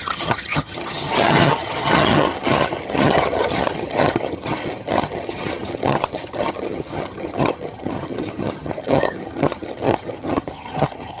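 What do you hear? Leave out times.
Close-up chewing and crunching of frost-coated ice, a dense run of sharp cracks and crackle.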